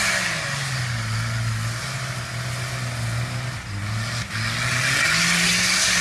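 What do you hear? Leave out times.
Lifted Jeep Grand Cherokee's engine revving up and down repeatedly as it spins doughnuts on grass.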